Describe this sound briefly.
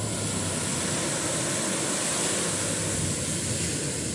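Small ocean waves breaking and washing up a sandy beach.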